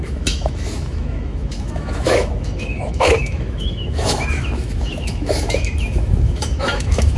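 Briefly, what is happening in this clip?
Small birds chirping now and then, with scattered short knocks and rustles from handling close to the microphone over a steady low rumble.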